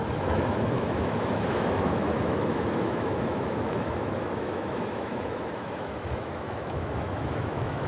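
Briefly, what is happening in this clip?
Ocean surf.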